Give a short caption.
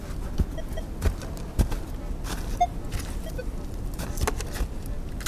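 Footsteps crunching on snow and soil, with irregular clicks and rustles as a metal detector is picked up and its coil lowered; a few faint, short tones.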